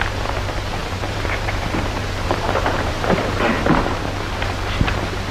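Steady hiss and crackle of an old film soundtrack over a low hum, with faint scattered scratches.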